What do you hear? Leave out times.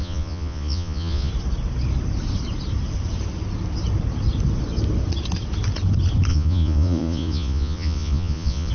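Outdoor ambience at a pond bank: wind rumbling on the microphone.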